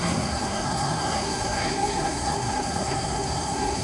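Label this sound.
machining center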